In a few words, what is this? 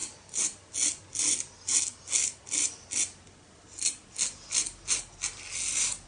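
safety razor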